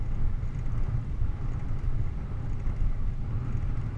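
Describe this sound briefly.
Wind buffeting the microphone of a camera mounted on a moving bicycle's handlebars: a low rumble that rises and falls unevenly.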